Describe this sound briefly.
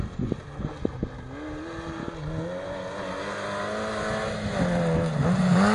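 Two rally cars in turn running flat out on a gravel stage. Their engines rev high and drop back with each gear change, and each grows loud as it passes close.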